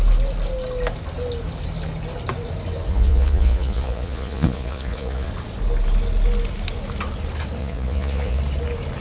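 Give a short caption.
Water trickling steadily from a small garden water feature.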